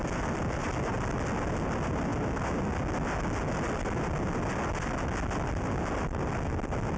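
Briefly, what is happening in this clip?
Loud, steady rush of wind buffeting an action camera's microphone as it moves at skating speed, mixed with the roll of inline skate wheels on track asphalt.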